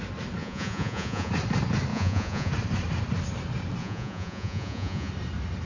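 Double-stack intermodal freight train's well cars rolling past with a steady low rumble. A quick run of rhythmic wheel clacks starts about half a second in and fades out about three seconds in.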